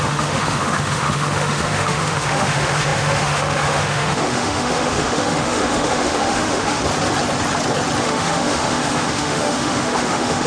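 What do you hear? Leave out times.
Tube-well water gushing steadily from an outlet pipe into a concrete tank, splashing as chestnuts are rinsed in a clay bowl under the stream. A steady low machine hum runs underneath.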